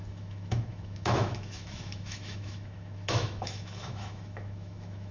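A large kitchen knife chopping through a rabbit carcass onto a wooden cutting board: four sharp chops about a second apart, the second and third the loudest. A steady low hum runs beneath.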